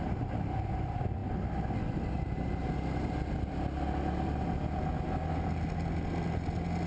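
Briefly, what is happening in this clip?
Motorcycle riding along a road, heard from on the bike: a loud, steady rush of wind and road noise over the engine's drone.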